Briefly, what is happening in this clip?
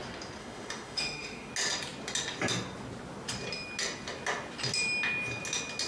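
Allen key clicking and clinking against the socket-head screws of an electric motor's mounting flange as they are undone: irregular sharp metallic ticks, some ringing briefly.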